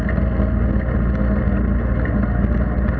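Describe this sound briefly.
ATV engine running steadily at low speed, heard up close from a camera mounted on the machine: a deep, even drone with little change in engine speed.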